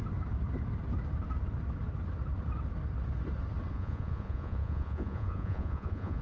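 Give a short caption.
Steady running noise of a JR West 223 series 2000 electric train heard from the driver's cab: a continuous low rumble of the train moving along the track.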